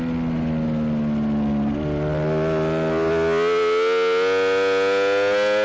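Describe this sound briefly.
Ducati Panigale V4 R's V4 engine at race pace on board.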